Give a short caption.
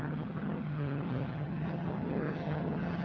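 Dirt bike engines running and revving, their pitch rising and falling repeatedly over a steadier drone of another engine.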